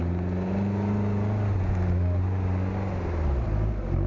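Toyota 4Runner's engine revving hard under load as the off-roader climbs out of a muddy ravine. The pitch rises in the first second, holds, then falls away near the end.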